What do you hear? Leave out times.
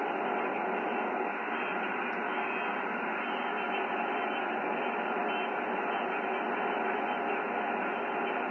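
Amateur HF transceiver receiving the 17 m band in upper sideband: steady band static hiss through the receiver's narrow voice filter, with no clear station audible.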